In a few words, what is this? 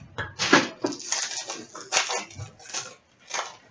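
trading cards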